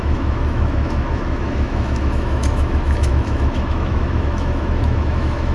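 A few light, scattered clicks of small plastic RC shock parts being handled and fitted together by hand, over a steady low hum.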